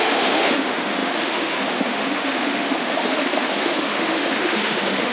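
Shallow rocky stream running over stones: a steady wash of flowing water that drops a little in level about half a second in.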